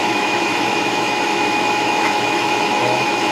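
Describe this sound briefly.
Steady whirring hum with two thin constant whines, from a running appliance motor; no change through the stretch.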